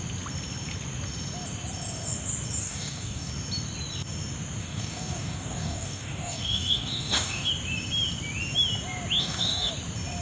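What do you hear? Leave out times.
Outdoor natural ambience.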